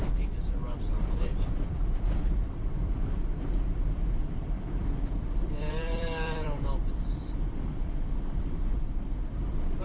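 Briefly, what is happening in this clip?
Steady rumble of a truck driving on a dirt farm road, heard from inside the cab: engine and tyre noise with rattles.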